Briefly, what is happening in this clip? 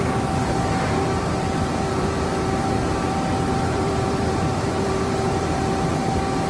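CNC milling machine cutting a metal motorcycle handlebar part: a steady whine from the spindle and cutter over the hiss of coolant and chips spraying.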